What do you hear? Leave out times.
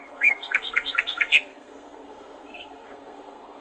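A songbird singing.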